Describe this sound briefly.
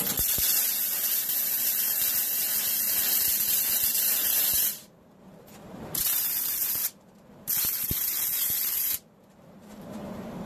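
MIG welder's arc burning as a steel tube is welded to a steel plate, heard as a bright hiss in bursts.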